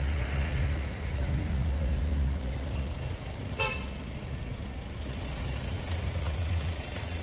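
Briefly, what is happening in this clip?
Road traffic.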